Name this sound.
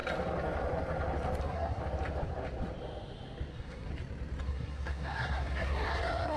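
motorcycle engine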